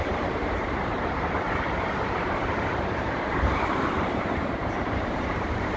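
Wind buffeting the microphone over a steady distant rumble, with a brief stronger gust about three and a half seconds in.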